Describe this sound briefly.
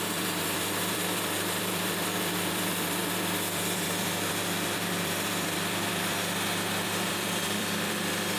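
Wood-Mizer LT70 portable bandsaw mill running steadily.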